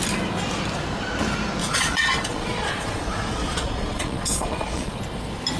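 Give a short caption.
Chopsticks and porcelain rice bowls clinking during a meal.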